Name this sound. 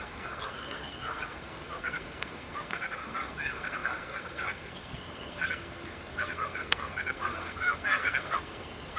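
birds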